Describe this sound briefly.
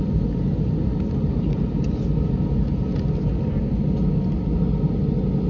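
Airliner cabin noise while taxiing: a steady rumble of the jet engines and cabin air, with a steady hum over it.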